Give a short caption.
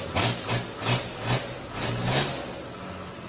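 Mercedes OM606 straight-six turbodiesel running on a workshop floor with no ECU, on a throttle-cable-driven injection pump.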